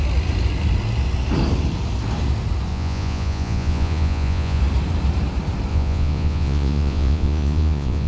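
Scania tour bus's diesel engine pulling under load as the bus climbs a ferry's loading ramp, a steady deep rumble, with a brief sharper noise about one and a half seconds in.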